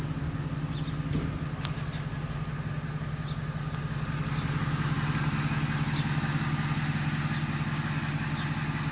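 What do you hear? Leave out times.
Supercharged 5.4-litre V8 of a 2007 Roush Stage 2 Ford F-150 idling steadily.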